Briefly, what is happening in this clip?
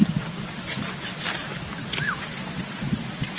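Outdoor ambience dominated by a steady high-pitched insect drone.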